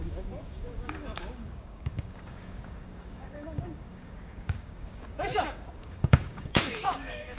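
A football being struck: a few sharp thuds of the ball, the loudest about six seconds in, amid players shouting across the pitch.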